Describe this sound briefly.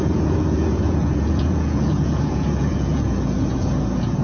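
Car cabin noise while driving on a rural road: steady engine hum and tyre rumble.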